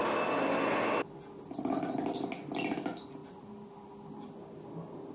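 Electric hand mixer running in cake batter with a slowly rising whine, cutting off abruptly just under one and a half seconds in. It is followed by about a second of soft, uneven splashing as kefir is poured into the batter, then near quiet.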